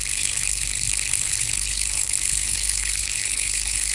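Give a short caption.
Steady low hum with a faint even hiss: recording background noise, with no distinct events.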